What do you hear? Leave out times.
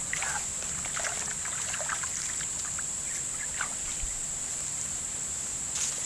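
Steady high-pitched drone of insects.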